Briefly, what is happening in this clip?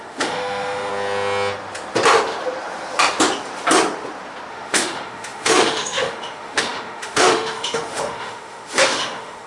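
Resistance spot welder at work on steel car bodywork.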